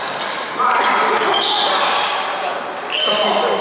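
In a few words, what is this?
badminton racket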